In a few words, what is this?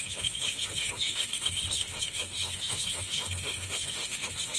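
running water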